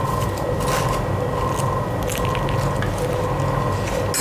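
Banana leaf rustling and crinkling as a leaf-wrapped fish parcel is pulled tight and tied with fibre string, with a sharp click about four seconds in. A faint steady hum runs underneath.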